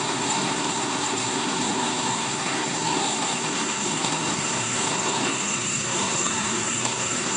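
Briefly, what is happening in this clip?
Speedway Motors benchtop drill press running steadily while a quarter-inch bit drills through a cast metal skull air cleaner, with a steady motor hum and a high whine.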